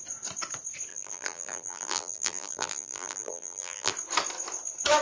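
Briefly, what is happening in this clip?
Cardboard box and clear plastic clamshell packaging handled by hand during unboxing: the card slides, scrapes and rustles, with frequent sharp clicks and crinkles of the plastic. A steady high pulsing tone runs underneath.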